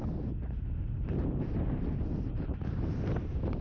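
Wind buffeting the microphone: a steady, low rushing noise.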